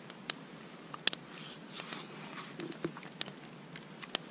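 A metal spoon and food being handled while eating: scattered sharp, light clicks with soft rustling in between.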